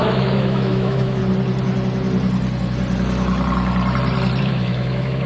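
Ferrari LaFerrari's V12 engine idling steadily, a low even tone with no revving.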